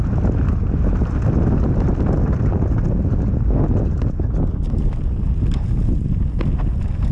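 Wind buffeting the microphone of a mountain bike's ride camera on a dirt singletrack, with the rumble and rattle of the bike over the trail. From about four seconds in, sharp clicks and ticks stand out.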